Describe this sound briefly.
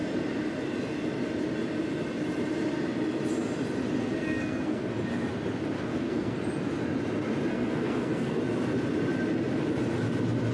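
Double-stack intermodal freight train rolling past: a steady rumble of steel wheels on the rails.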